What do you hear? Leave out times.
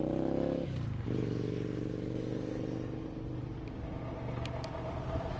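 A passing motor vehicle accelerating.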